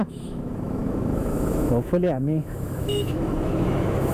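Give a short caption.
Motorcycle riding with steady engine and road noise.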